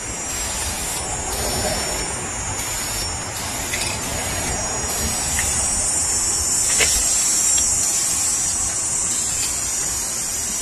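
Steady high-pitched drone of insects, over a low outdoor rumble, with a few faint clicks.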